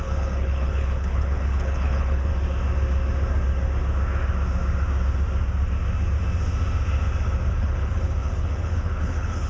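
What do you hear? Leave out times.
Diesel freight locomotives running, a steady low engine rumble with a faint steady whine above it, growing gradually louder as the train approaches.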